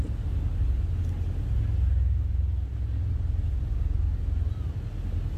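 Steady, loud low engine rumble of a motor vessel or vehicle running at a constant speed.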